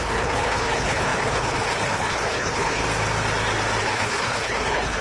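Small vintage tractor engine running steadily at low speed as it pulls a harrow over arena sand.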